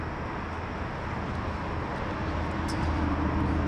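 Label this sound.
vehicle engine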